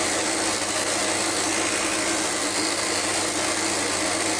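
Electric dog grooming clippers running with a steady hum as they are worked through the fur of a dog's leg.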